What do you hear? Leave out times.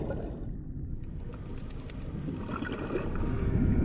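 Water bubbling and gurgling over a low rumble, with fine crackling on top.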